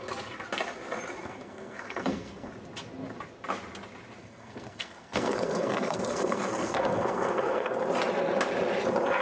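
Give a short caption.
Skateboard wheels rolling on rough asphalt.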